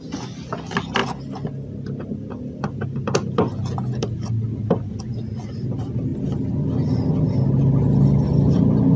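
Sharp clicks and taps of a screwdriver and the metal hose clamp on the air intake duct as the clamp is tightened. From about halfway, the low hum of a vehicle engine grows steadily louder in the background.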